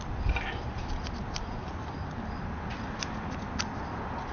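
A scattering of light, sharp clicks from fingers working the carbon brushes and spring-loaded brush holders in the brush pack of a ZY1020 48 V 1000 W brushed DC motor, over a steady background hiss.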